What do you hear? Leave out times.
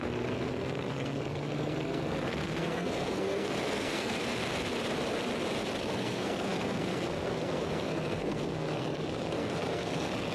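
Honda CBR954RR's inline-four engine under hard acceleration on track.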